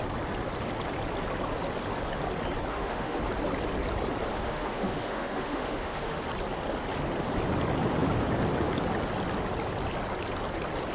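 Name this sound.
water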